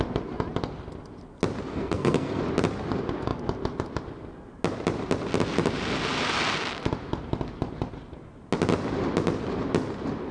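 Aerial firework shells going off overhead: three loud bangs a few seconds apart, each followed by a run of sharp crackling pops and a fading rumble. A hissing crackle swells briefly in the middle.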